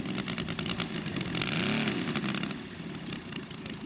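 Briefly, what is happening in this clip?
Saito FG90R3 three-cylinder four-stroke petrol radial engine of a 1/5-scale RC Corsair running at low throttle while taxiing.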